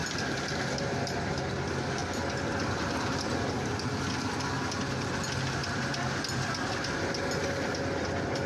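Vintage threshing machine running, a loud steady mechanical rattle over a constant low hum.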